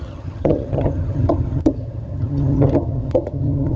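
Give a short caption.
A bicycle rolling along a paved street, heard from a camera on the handlebars.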